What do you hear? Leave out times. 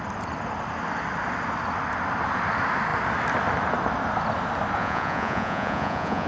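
Lockheed C-130 Hercules' four turboprop engines growing louder as the aircraft comes in low on approach.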